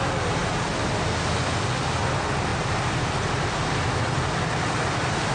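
Steady rushing hiss of a tall jet of water gushing up from a street geyser.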